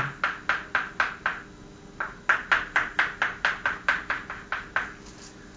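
Quick, regular light ticks or taps, about four a second, with a short break near the two-second mark, over a faint steady hum.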